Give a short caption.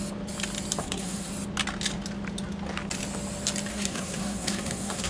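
Aerosol spray paint can hissing in spurts as paint is sprayed onto a steel freight car.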